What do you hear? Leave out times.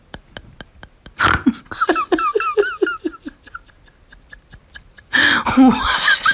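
Laughter.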